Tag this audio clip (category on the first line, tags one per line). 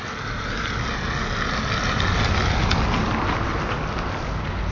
Soundscapes > Urban
Car
passing
studded
tires